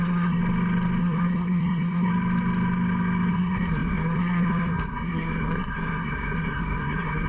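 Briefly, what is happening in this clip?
Motorcycle engine running steadily at cruising speed, with wind noise.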